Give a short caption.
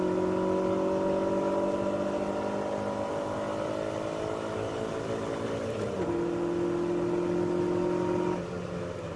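Ferrari V8 race car engine heard from inside the cockpit, running hard at high revs. Its pitch climbs under acceleration and sags when the driver lifts, and it jumps abruptly at gear changes several times.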